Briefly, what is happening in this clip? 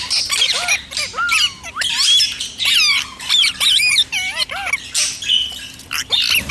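Indian ringneck parrot chattering in a near-constant run of short, high-pitched squawks and chirps, many of them quick rising and falling whistles.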